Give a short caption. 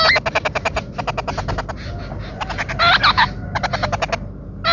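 Songbird nestlings begging in the nest.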